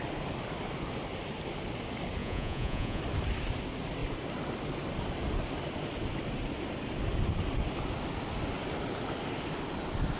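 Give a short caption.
Steady rush and splash of water falling down a small waterfall.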